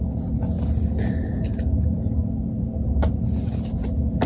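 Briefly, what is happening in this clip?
Baseball trading cards being handled and sorted by hand: soft rustling and scattered light clicks of card against card, over a faint steady background hum.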